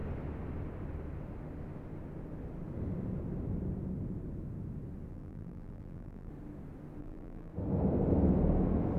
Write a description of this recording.
This viaduct is one of the more important road equipment in all Belgium. It's an enormous metallic viaduct on an highway crossing the Mass / Meuse river. All internal structure is hollowed. This recording is made inside the box girder bridge, as you can walk inside the bridge as in a metallic tunnel. Trucks make enormous explosions. Infrasounds are gigantic and make effects on the human body. It was very hard to record as everything terribly vibrate, but an accomplishment. Flavien Gillié adviced me and thanks to him.